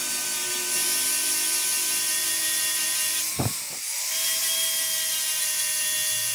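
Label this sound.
angle grinder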